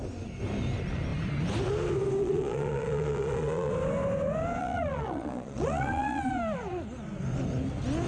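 Quadcopter's brushless motors and propellers whining, the pitch sliding up and down with the throttle. Sharp throttle cuts come just after the start, about five and a half seconds in and about seven seconds in, each followed by a climbing whine.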